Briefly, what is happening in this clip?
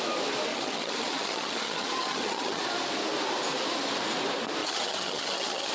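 Steady rushing of falling water, with the indistinct chatter of people in the background.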